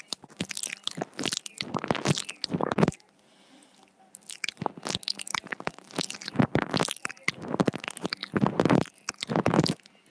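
Teeth nibbling and biting on a wired earphone's inline microphone held at the lips, a close, dense crackle of clicks and crunches. It comes in two runs, with a short pause about three and a half seconds in.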